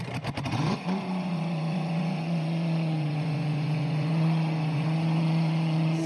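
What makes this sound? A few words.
engine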